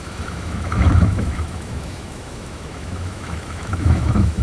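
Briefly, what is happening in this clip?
Sea water slapping and sloshing against a plastic kayak hull in a rough offshore swell, with wind buffeting the microphone.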